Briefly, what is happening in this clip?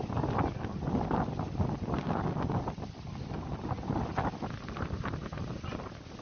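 Wind buffeting the phone's microphone in uneven gusts, a low rumbling roar that swells and eases.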